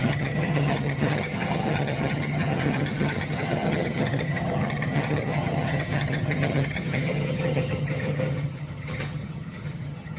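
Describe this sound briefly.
Freight train of flat wagons rolling past on the rails.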